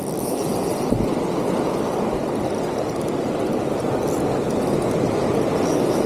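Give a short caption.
Steady rushing of surf washing on the shore, mixed with wind on the microphone.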